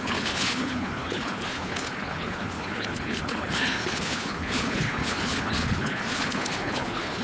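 Footsteps on an asphalt street and outdoor street ambience with a steady low rumble, irregular short scuffs and clicks throughout. A brief bird call comes about three and a half seconds in.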